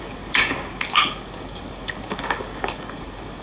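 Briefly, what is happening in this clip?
Plastic snack bag of Takis rolled tortilla chips crinkling as it is handled and turned, giving about eight short, sharp crackles at irregular intervals.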